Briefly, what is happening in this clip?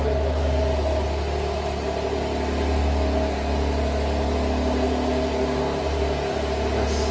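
A steady low mechanical hum with several held tones above it, like a car engine idling in an enclosed garage, with faint voices in the background.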